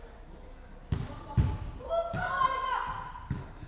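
A football being kicked and bouncing on an indoor pitch: four thumps, the loudest about one and a half seconds in. A child shouts between about two and three seconds in.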